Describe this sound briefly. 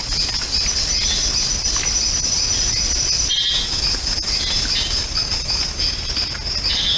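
A steady chorus of night insects such as crickets.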